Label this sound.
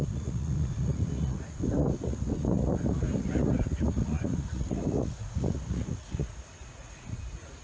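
wind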